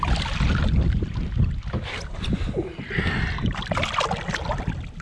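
Wind buffeting the microphone, with scattered short knocks and handling noises on a fishing boat as a large redfish is carried to the side for release.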